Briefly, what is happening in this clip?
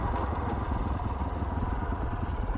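KTM 525 XC quad's single-cylinder four-stroke engine under way, climbing in pitch as it accelerates.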